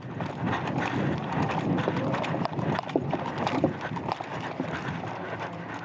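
Footsteps of a player in airsoft gear moving over dirt and grass close to the microphone: irregular crunching steps with rustling between them.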